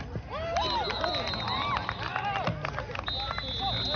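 Spectators shouting and cheering during a football play, many voices overlapping. A referee's whistle is blown twice, each blast about a second long: once about a second in and again near the end.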